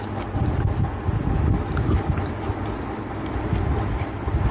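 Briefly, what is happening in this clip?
A person chewing a mouthful of rice and chicken curry eaten by hand.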